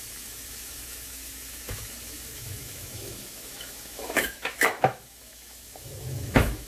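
Asparagus sizzling steadily as it pan-roasts in a skillet, a constant hiss. A few sharp knocks come in quick succession about halfway through, and another near the end.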